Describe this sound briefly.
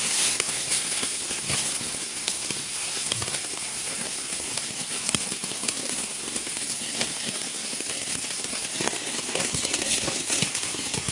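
Rain pattering steadily, with many small drop ticks.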